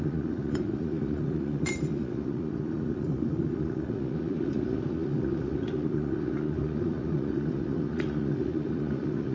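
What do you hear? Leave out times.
Hand hammer striking a red-hot axe head, forged from train rail, on a steel anvil.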